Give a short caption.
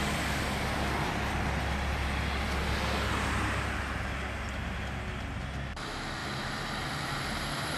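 Kenworth diesel tractor-trailers driving past one after another on a two-lane highway.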